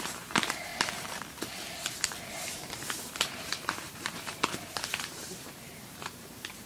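A sheet of lined notebook paper being folded and creased by hand: crinkling with sharp crackles, thinning out over the last two seconds.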